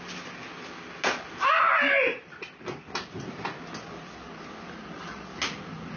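Sharp slaps and smacks of a barber's hands on a customer's head during a vigorous head massage, landing in an irregular string. About one and a half seconds in, a voice cries out briefly, and this is the loudest sound.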